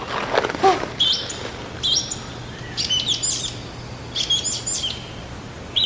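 Wild birds chirping: one short, high chirping phrase repeated about five times, roughly once a second.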